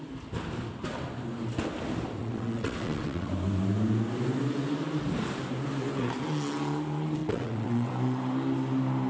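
Rally car engines at full throttle, revving up through the gears with the pitch dropping at each shift, and sharp cracks at several of the shifts. The first car is a Mitsubishi Lancer Evolution; after a cut a second rally car is heard.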